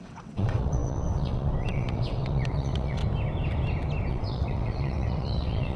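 Birds chirping and singing in many short rising-and-falling notes over a steady low outdoor rumble. The outdoor sound cuts in suddenly under half a second in, replacing quiet room tone.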